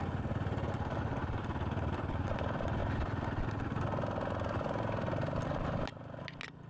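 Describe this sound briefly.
Sport ATV's engine running under throttle on the ride, heard from a camera mounted on the quad.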